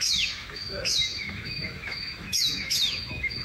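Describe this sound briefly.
African bush ambience.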